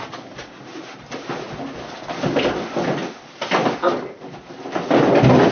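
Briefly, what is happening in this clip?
A boy's voice mumbling, laughing and coughing, with the cardboard of a large shipping box rustling and bumping as he climbs into it.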